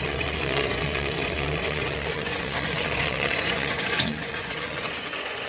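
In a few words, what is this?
lathe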